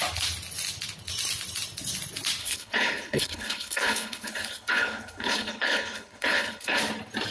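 Metal spatula scraping and tapping on an iron tawa, stirring whole coriander seeds, cumin and dried red chillies as they dry-roast. The strokes are irregular at first, then run at about two a second from about two and a half seconds in.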